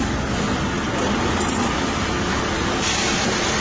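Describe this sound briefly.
Steady whir and hum of a food tray-sealing line running, with a few light knocks.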